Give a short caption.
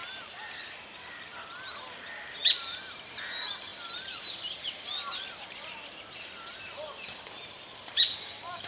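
Many small birds chirping and calling over a faint steady hiss.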